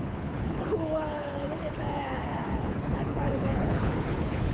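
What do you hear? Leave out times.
Ocean surf washing in around the feet in the shallows, rising and falling in surges as each wave runs up and drains back.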